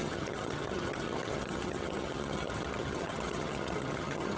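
Steady rain, with many sharp individual drops ticking close to the microphone.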